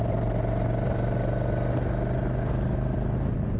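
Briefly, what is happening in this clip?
Suzuki Intruder 1400's 1360 cc V-twin running under way, the engine note climbing.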